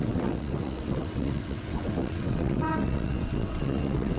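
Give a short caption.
V/Line N-class diesel-electric locomotive running beside the platform with a steady low rumble and drone.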